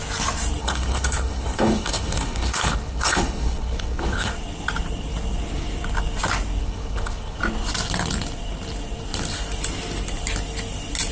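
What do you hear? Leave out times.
Plastic-framed 3D glasses clicking and scraping on a laminate floor as a cat paws and bats at them: irregular light clicks and taps.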